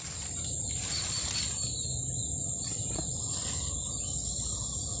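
Insects chirring in one steady, high-pitched drone over a low, steady rumble of background noise.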